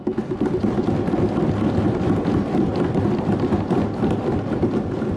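A hall full of people applauding, a dense, steady patter of many hands and desks that starts just after the speaker's words of congratulation end.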